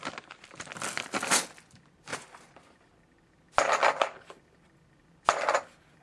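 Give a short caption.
Crinkling and rustling handling noise: a few faint ticks.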